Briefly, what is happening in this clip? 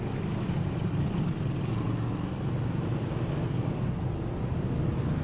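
A small motor vehicle engine idling steadily close by, amid street traffic.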